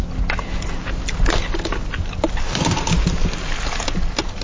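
A low, steady motor hum, with scattered light clicks and taps over it.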